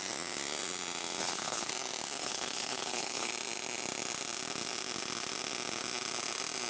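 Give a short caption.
MIG welding arc crackling steadily as a carriage-driven torch lays a push-technique bead at an exaggerated torch angle.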